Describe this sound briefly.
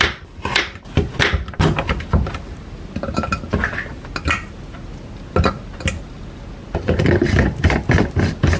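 Kitchen food-prep sounds: a rapid run of sharp clicks and knocks from a spoon and knife against bowls and a wooden cutting board.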